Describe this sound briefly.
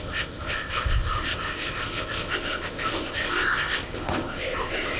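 Wire whisk beating gram flour into a thin yogurt-and-water batter in a pot: a steady run of quick scraping, clicking strokes against the pot.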